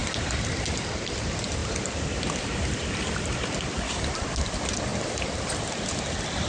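Light rain falling: a soft steady hiss with scattered single drops ticking on nearby surfaces.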